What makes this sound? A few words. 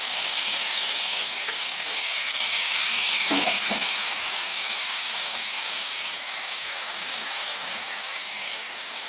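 frying food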